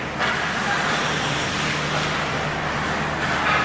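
Indoor ice rink ambience during a hockey practice: a steady low hum under an even hiss of skating and activity on the ice, the hiss growing a little about half a second in.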